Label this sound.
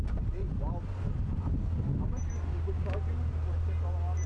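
convertible roof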